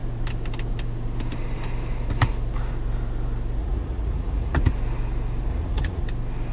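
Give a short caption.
Steady low hum inside the cabin of an idling 2021 Mazda CX-5 with the 2.5-litre turbo, with scattered light clicks from the infotainment control knob and buttons being worked.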